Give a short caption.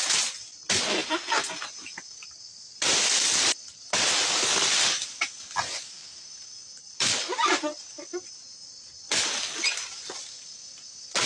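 A long-pole harvesting sickle cutting at an oil palm's fronds and fruit bunch.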